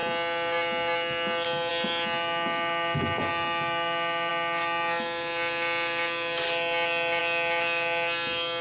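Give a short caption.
Electric hair clipper running with a steady buzz as it cuts the nape hair short, with scattered small clicks.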